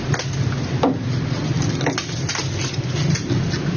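Irregular wooden scrapes and knocks as a weathered wooden coffin is handled and worked loose inside a concrete tomb niche, over a steady low hum.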